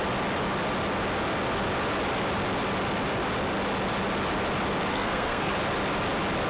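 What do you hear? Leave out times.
Radio-controlled model aircraft's motor and propeller, heard from a camera on board in flight: a loud, unchanging drone with a steady hum and a steady higher whine, mixed with rushing air.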